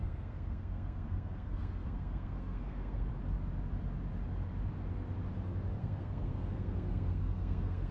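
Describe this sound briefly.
Steady low rumble of road traffic, with cars and engines running on a nearby city street.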